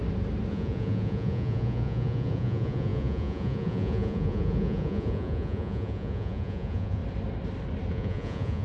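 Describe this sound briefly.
Engine and road rumble heard from inside a moving bus's cabin, swelling and easing as it drives, with a steady hum and a few light rattles and clicks.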